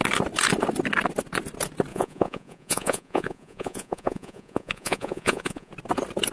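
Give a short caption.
LEGO pieces clicking and rattling as small plastic bricks are picked from a loose pile and pressed together by hand.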